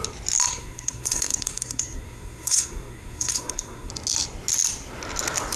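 Light metal clicks and clinks from a small aluminium pocket screwdriver and its loose bits being handled, the pieces tapping together in irregular, separate ticks.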